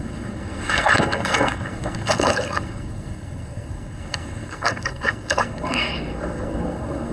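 Water splashing as a bass is released from the hand at the water's edge: a sharp splash about a second in and a second burst of splashing about a second later. A few short knocks and clicks follow near the end.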